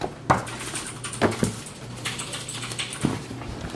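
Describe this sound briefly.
A low steady hum.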